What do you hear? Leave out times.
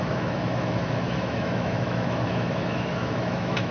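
Steady mechanical hum with a hiss beneath it, like a kitchen fan or appliance motor running.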